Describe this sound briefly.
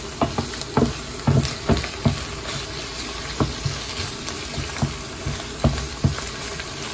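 Spinach and garlic frying in olive oil in a nonstick pan, sizzling steadily. A wooden spoon stirs and scrapes through it, with frequent knocks of the spoon against the pan.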